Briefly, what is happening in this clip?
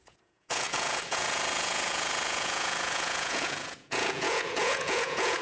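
Pneumatic impact wrench hammering out a wheel-bearing mounting bolt.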